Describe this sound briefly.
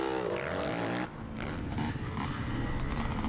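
Dirt bike engine revving hard and running through the gears, its pitch repeatedly climbing and dropping with each shift.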